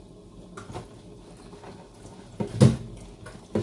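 A metal spoon knocking against a glass baking dish while moving pieces of marinated chicken: a few light clicks, one sharp knock a little under three seconds in, and a lighter one near the end.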